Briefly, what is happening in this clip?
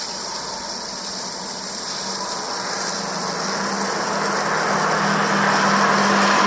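Engines of a group of aerobatic airplanes in flight.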